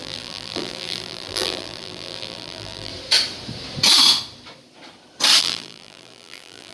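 Hand tools working metal on a truck's propeller shaft where it joins the gearbox: a few light clicks, then two short, loud rasping strokes about a second and a half apart, near the middle of the stretch.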